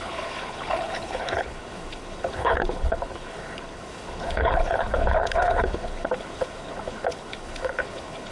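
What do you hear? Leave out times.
Underwater sound heard through a camera housing.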